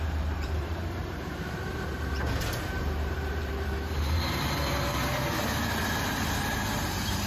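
Front-loader garbage truck's diesel engine running steadily as it raises its fork arms and pulls away, then the truck driving past on a wet road, its tyre hiss swelling loudest about four and a half seconds in and fading.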